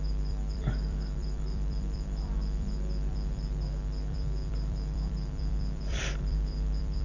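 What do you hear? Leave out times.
Steady low hum of background noise on a desktop recording microphone.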